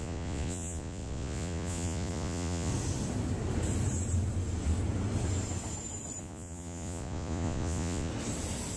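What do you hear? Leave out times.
Double-stack intermodal freight train rolling past continuously.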